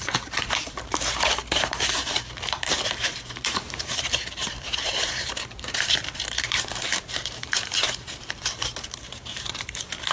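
Origami paper being handled and pressed into a sink fold, crinkling and crackling irregularly as the creases are worked, with one sharper crackle about three and a half seconds in.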